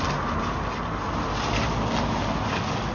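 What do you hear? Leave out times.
Bubble wrap and plastic packaging crinkling and rustling as wrapped items are handled and pulled out of a cardboard box, over a steady background rumble of outdoor noise.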